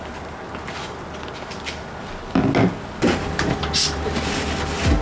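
A few light knocks and clicks from handling a plastic trigger spray bottle of cleaner, with one short, sharp spray hiss about four seconds in.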